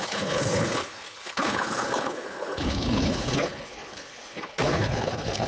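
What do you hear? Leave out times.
Skateboard wheels rolling over concrete and brick paving, with four sharp clacks of the board: pops and landings. It opens with the fading end of a high, gliding squeal.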